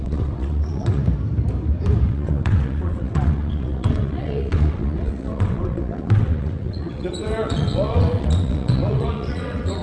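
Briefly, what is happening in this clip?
A basketball being dribbled and bounced on a hardwood gym floor during play, a run of sharp, evenly spaced knocks that echo in the hall.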